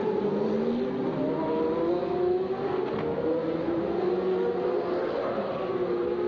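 Several CART Indy car engines running at once, their pitches rising and falling as the cars accelerate and lift off around the circuit; one climbs steadily in pitch early on.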